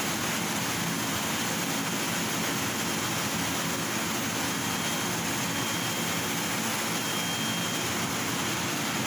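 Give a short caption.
Bao Yuan Tong CNC laser cutter running: a steady rushing drone of the machine at work.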